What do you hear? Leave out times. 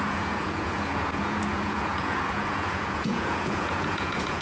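Wooden stir stick tapping and scraping against a glass beaker as kojic dipalmitate powder is stirred into warm oil to dissolve it: a scatter of light, irregular clicks over a steady low hum.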